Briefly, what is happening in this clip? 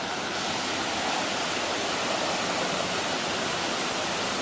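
Steady rushing hiss of river water washing along the bank.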